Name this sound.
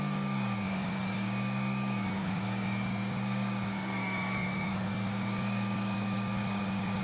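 electric polisher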